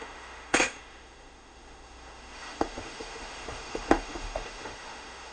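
Plastic clicks and knocks from a small electric food chopper being opened: a sharp snap about half a second in, then a run of lighter clicks and taps as the bowl is twisted and lifted off its motor base. The motor is not running.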